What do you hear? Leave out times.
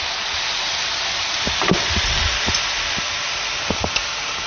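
Sliced carrots, peppers and onions sizzling in oil in a frying pan: a steady hiss with a few scattered small pops.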